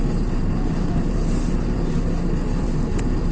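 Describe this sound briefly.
LiAZ 6213.22 articulated diesel city bus running, heard from inside the cabin.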